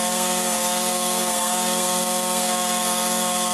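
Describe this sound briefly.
Echo SRM-2620 string trimmer's small two-stroke engine running at a steady speed.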